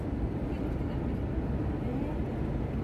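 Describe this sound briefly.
Steady rumble of road and wind noise from a vehicle driving along a highway.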